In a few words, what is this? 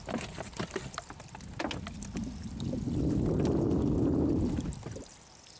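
water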